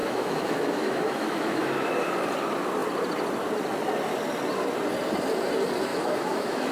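Steady, even wash of distant city traffic noise, with no single event standing out.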